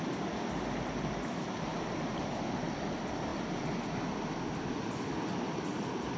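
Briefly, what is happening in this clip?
Little River rushing over rocks in shallow rapids: a steady, even rush of white water.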